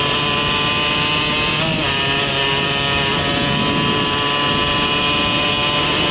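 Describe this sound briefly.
Two-stroke 50 cc engine of a 2004 Rieju SMX moped on its standard exhaust, accelerating hard through the gears.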